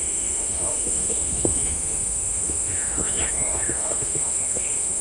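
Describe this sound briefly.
Daytime bush ambience: scattered bird chirps and calls over a steady high-pitched drone.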